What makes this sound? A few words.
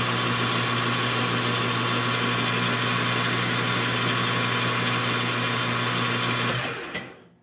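lathe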